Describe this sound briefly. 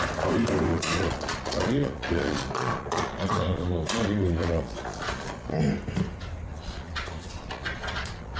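Low talk, with scattered short clicks and rattles of a car door latch assembly and its cables being handled and fitted inside the open door.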